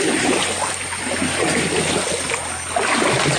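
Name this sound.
boat paddle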